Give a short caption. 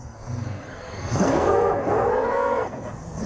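Brushless motors and propellers of a 6-inch FPV racing quadcopter whining in flight, the pitch surging up and falling back again and again as the throttle is punched and released.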